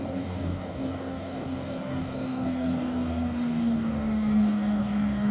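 Jet ski (personal watercraft) engine running at speed across the water, a steady drone whose pitch drops a little about three and a half seconds in and that grows slightly louder toward the end.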